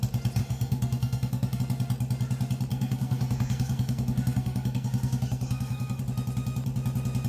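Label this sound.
motorcycle engine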